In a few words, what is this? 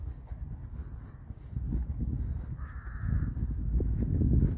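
wind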